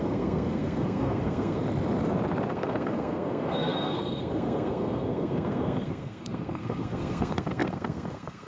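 Wind rushing over the microphone of a moving camera, mixed with road and vehicle noise. It is a heavy steady rush for about six seconds, then turns gusty and uneven with brief dips and crackles.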